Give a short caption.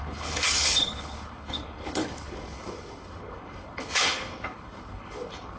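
Work-handling sounds.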